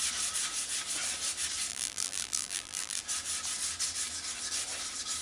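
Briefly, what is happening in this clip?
Emery cloth scrubbed back and forth on copper pipe ends in rapid strokes, cleaning the old pipe to bright metal so the solder will take.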